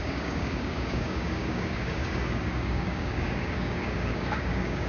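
Steady hum and rushing noise of aquarium equipment, pumps and moving water, running without a break.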